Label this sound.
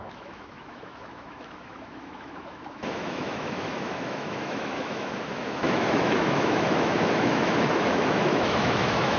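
river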